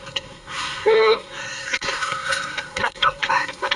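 Car horn giving one short honk about a second in.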